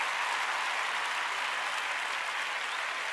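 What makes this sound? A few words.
applause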